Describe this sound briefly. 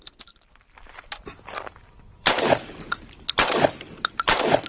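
Typhoon Defense F12, a gas-operated semi-automatic 12-gauge AR-pattern shotgun, firing in several fast strings of shots with short pauses between them.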